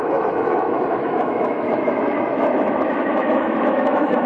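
A formation of four military jets flying past, their engines making a loud, steady jet roar.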